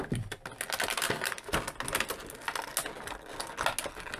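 Clear plastic blister tray of action-figure packaging crinkling and crackling as it is handled, a rapid, irregular run of sharp crackles.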